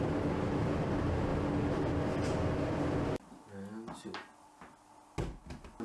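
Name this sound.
treadmill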